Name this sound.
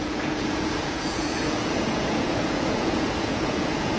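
CNC lathe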